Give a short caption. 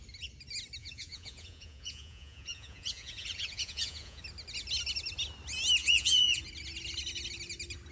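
A flock of whistling ducks calling continuously: many high whistles overlap.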